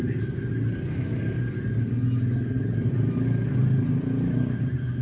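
Steady, loud low engine rumble of motor traffic.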